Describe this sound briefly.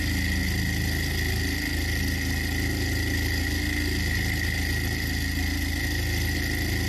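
Small hot-air Stirling engine running at a steady speed and turning a small DC motor used as a generator, with a constant high whine over a steady low hum.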